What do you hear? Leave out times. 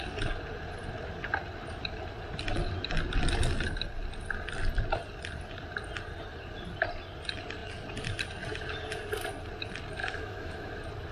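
Bicycle being ridden: the drivetrain and frame rattle with scattered irregular clicks over a steady low rumble of rolling.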